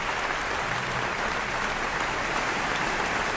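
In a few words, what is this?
applause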